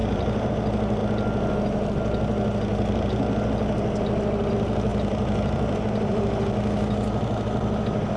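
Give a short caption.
Semi-truck diesel engine running steadily at low speed, a constant low hum.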